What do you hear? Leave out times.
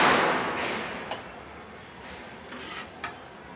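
Thick egg masala being scooped with a spoon and dropped onto rice in a steel pot: two main wet swishes.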